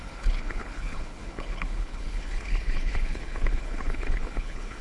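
Fishing reel drag clicking in quick, irregular ticks as a hooked false albacore pulls line, over a low wind rumble on the microphone.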